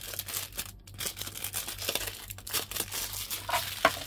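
Clear plastic wrappers around small plastic macaron containers crinkling and crackling as they are handled and gathered up by hand, an irregular run of crackles.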